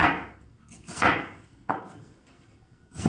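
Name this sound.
chopping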